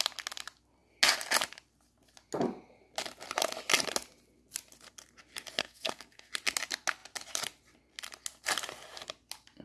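Foil wrapper of a Donruss trading card pack being torn open and crinkled, in a string of short, irregular crackling rustles.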